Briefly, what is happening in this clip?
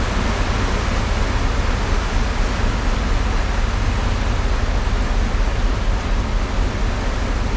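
Container ship passing close by.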